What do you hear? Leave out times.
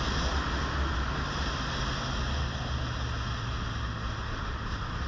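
Kawasaki Zephyr motorcycle engine running while riding, its pitch rising and falling with throttle and gear changes, under heavy wind rumble on the microphone.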